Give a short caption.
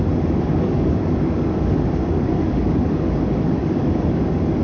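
Steady cabin drone of a Boeing 737-400 airliner on approach, heard from a window seat: its CFM56-3 turbofan engines and the rush of air over the wing with its flaps extended blend into an even, deep roar.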